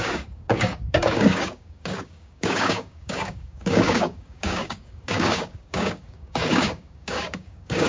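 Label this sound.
shovel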